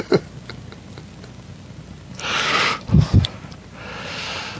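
A person sighing, two breathy exhalations about a second and a half apart, with a brief low voiced sound between them.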